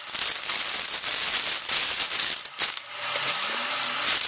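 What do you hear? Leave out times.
Plastic Lego bricks clicking and rattling in quick, irregular taps as pieces are picked through and pressed together, over a faint steady hum.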